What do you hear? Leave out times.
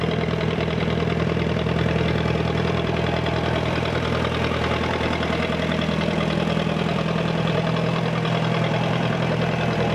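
Tractor engine of a tractor-mounted McConnel backhoe digger running steadily.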